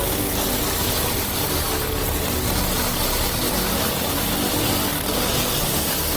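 Pressure-washer engine running steadily, with the hiss of high-pressure water spraying from a flat surface cleaner being pushed over concrete.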